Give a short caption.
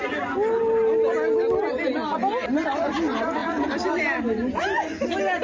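Excited chatter of several women's voices talking and exclaiming over one another.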